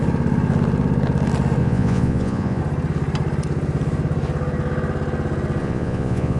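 Harbor Freight Greyhound single-cylinder four-stroke engine on a go-kart running steadily at idle, with a few light clicks over it.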